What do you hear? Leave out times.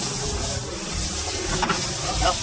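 Scattered light clicks and taps of hand tools and plastic tailgate trim being worked loose, over a steady hiss.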